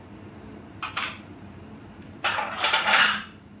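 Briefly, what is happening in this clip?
Steel kitchen utensils clinking and clattering against each other and a shelf as they are handled, in four separate bursts.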